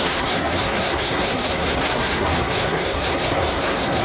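Acetone-soaked rag scrubbed rapidly back and forth along a metal bicycle handlebar, wiping off old foam grip residue: a steady run of short, even rubbing strokes, several a second.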